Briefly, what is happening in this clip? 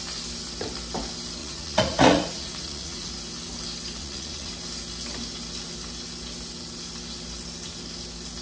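Food sizzling in a hot pan on a kitchenette cooktop.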